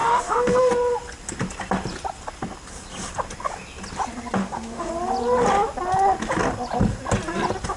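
A flock of chickens clucking and calling as they crowd in for scattered feed, with short sharp ticks scattered throughout. The calls come near the start and again a little past the middle.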